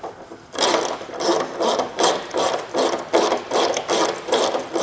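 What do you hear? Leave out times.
Ratcheting 10 mm socket wrench clicking as it tightens the nylock nuts on the wing mounts, in evenly repeated strokes.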